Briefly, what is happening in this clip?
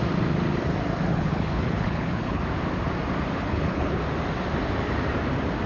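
Road traffic at a busy intersection: cars and motorcycles passing and turning, with a steady hum of engines and tyres.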